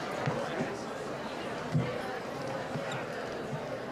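Footsteps on hollow wooden stage steps and stage floor: a few irregular low footfalls, the loudest about halfway through, over a background murmur of voices.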